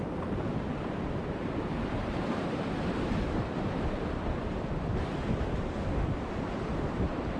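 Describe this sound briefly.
Whitewater rapids rushing in a steady, unbroken wash of noise, with wind buffeting the microphone.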